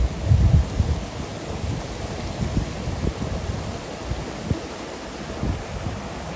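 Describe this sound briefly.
Water pouring from a spout into a pool, a steady splashing rush as it churns the surface into froth.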